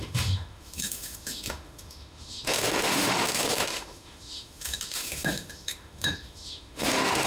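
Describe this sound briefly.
Kitchen handling sounds: ceramic bowl and spoon clinking and knocking.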